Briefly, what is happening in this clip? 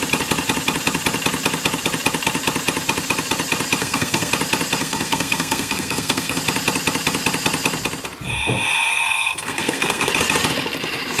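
Model beam steam engine running under a centrifugal flyball governor, with a rapid, even rhythmic beat.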